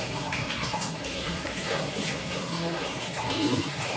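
Water running steadily, an even hiss, with a faint low hum underneath for part of the time.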